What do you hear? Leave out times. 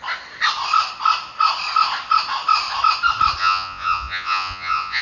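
Kookaburra giving its laughing call.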